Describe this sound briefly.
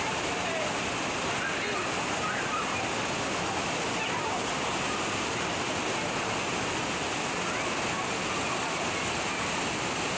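The Kaveri River's rocky cascade at Hogenakkal Falls: a steady, loud rush of white water pouring over boulders into a pool.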